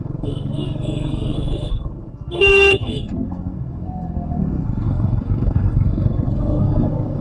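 Motorcycle engine running steadily under way, with a short, loud horn toot about two seconds in. A fainter, higher horn-like tone sounds on and off just before it.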